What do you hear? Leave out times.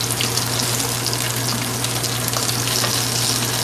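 Battered calamari rings frying in hot oil in a pan: a steady sizzle with many small crackles and pops.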